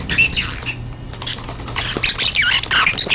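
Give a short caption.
Small pet parrot chattering and squawking.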